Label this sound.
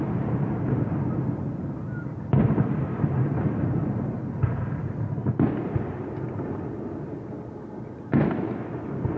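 fireworks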